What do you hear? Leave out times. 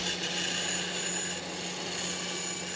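Bandsaw running and cutting a curve in plywood: a steady hum under a rasping cut.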